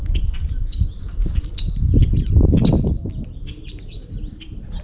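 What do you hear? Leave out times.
Common grackles at a feeder.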